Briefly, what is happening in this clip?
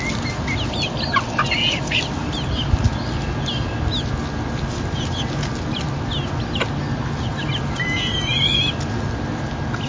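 Flock of young chickens (Australorps, Barred Rocks and Silkies) clucking and giving many short chirping calls while foraging, with scattered short clicks from pecking and scratching in the mulch.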